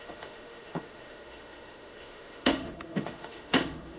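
A steel chisel being struck into a hardwood plane body to pare out a screw hole: two light taps, then three sharper knocks in the second half.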